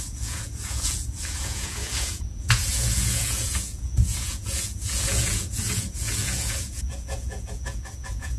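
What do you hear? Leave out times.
Paint roller rolling a protective coat over a rust-finished panel in repeated strokes, a wet rubbing hiss with short gaps between passes.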